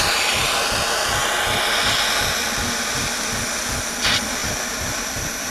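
Steady hiss as a lighter flame is held at the side ignition hole of a homemade rocket stove heater to light the paper inside, slowly fading, with a brief sharper noise about four seconds in.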